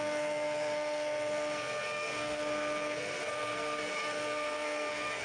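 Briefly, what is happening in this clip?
CNC router spindle running steadily as it carves wood: a continuous machine whine made of several fixed tones over a noisy hiss, with some tones dropping out and returning.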